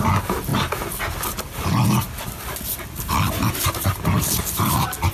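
A dachshund breathing hard and snuffling close up as it noses a basketball along, in short irregular puffs, with soft scuffs and taps of the ball on the paving.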